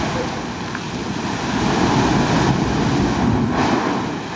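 Sea blowhole spouting: a loud rushing hiss of seawater and air forced up through a hole in a rock shelf, mixed with surf washing over the rocks. It swells about two seconds in, eases briefly near the end, then surges again.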